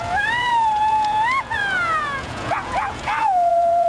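A person howling in one long, loud call. A held note with a slight waver slides up in pitch, then breaks into falling swoops and a few short upward yelps, and holds steady again near the end.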